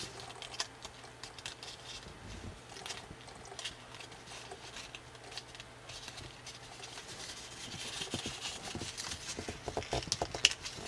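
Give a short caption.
Slightly thick coloured drawing paper being folded and pressed by hand: irregular rustling, crinkling and small crackling snaps as creases are pinched into shape.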